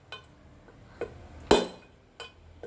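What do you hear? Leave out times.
A mallet striking a metal drift to drive a needle bearing into a Bajaj CT 100 gearbox casing.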